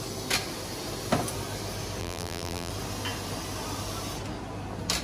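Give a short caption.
Steady background noise of a busy room with a low hum, broken by a few short sharp clicks or clinks.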